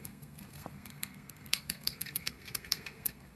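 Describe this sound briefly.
A degu gnawing and chewing a small crunchy treat held in fingers.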